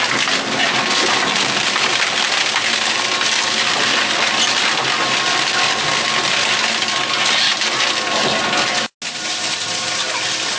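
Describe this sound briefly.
Four-shaft shredder's cutter shafts tearing through wooden pallets: a dense, continuous crackle of wood cracking and splintering.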